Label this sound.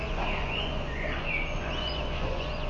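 bird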